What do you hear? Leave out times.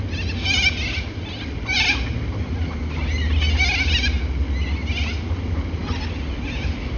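Flock of birds calling.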